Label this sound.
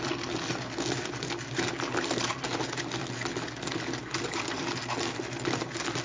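rock tumbler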